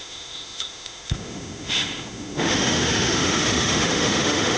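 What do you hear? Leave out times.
Backpacking canister gas stove being lit.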